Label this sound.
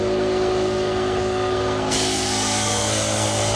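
air compressor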